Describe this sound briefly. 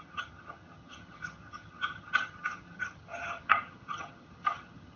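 Kitchen knife slicing a green bell pepper into thin julienne strips, each stroke a short, crisp knock.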